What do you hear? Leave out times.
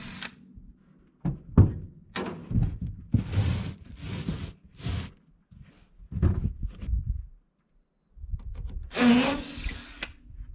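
Outdoor carpet being torn up off a floor: a run of rasping rips and tearing sounds with thuds as sections are pulled loose and flopped over.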